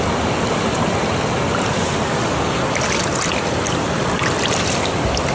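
Steady rush of shallow stream water, with sharp splashes and sloshes as a hand scoops and stirs water inside a landing net, the loudest a little past halfway.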